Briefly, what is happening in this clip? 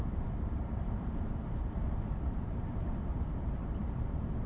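Steady road noise of a vehicle driving on a wet road: a low rumble of tyres and engine that stays even throughout.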